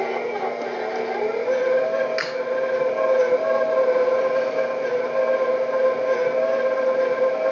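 Electric stand mixer running with a steady whine as it beats butter and brown sugar, with eggs going into the bowl. Its pitch rises slightly about one and a half seconds in, and there is one sharp click about half a second later.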